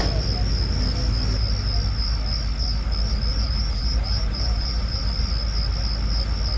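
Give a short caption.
A steady, high insect trill, pulsing finely and without pause, over a low hum.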